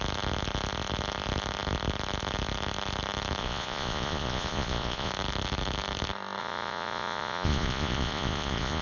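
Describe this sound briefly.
CS Hunter .21 (3.5 cc) model diesel engine running steadily, set rich and under-compressed to keep its revs down while it is new and unrun.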